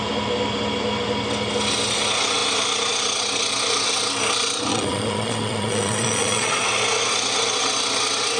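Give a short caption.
A narrow turning tool cutting into a spinning blank of green arbutus on a wood lathe: a steady scraping hiss of the cut over the lathe's hum. The cutting noise drops away briefly several times.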